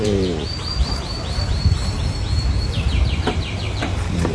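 A bird chirping in quick runs of short, high, falling notes, about seven a second, over a steady low rumble. Near the end come a few sharp clicks as the hatchback's tailgate is unlatched.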